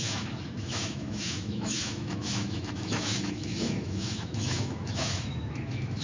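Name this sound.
electrode holder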